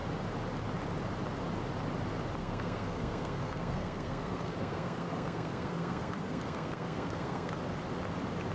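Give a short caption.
Steady rushing roar of the flooding Tule River, a brown torrent in spate, mixed with falling rain.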